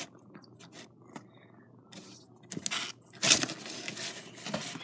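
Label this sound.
cardboard box rustling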